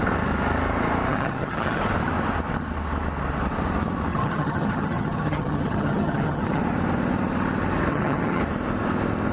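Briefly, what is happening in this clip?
Yamaha XT660Z Ténéré's single-cylinder engine running as the motorcycle rides at low speed, the engine note rising a few times as it accelerates.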